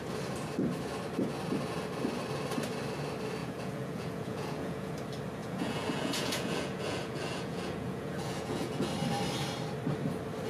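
Interior of an InterCity 125 (HST) passenger coach moving off at low speed: a steady running rumble with a thin steady hum under it. The wheels knock over the track several times in the first few seconds, roughly half a second apart, with a few more knocks near the end.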